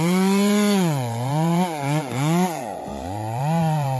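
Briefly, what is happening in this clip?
Two-stroke Stihl chainsaw cutting through a large pine log, running at high revs with its pitch wavering up and down as the chain loads in the wood.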